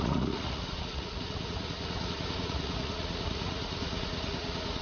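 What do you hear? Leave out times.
Harley-Davidson Heritage Softail Classic V-twin idling through its home-modified muffler, packed with a pipe and sound-absorbing material.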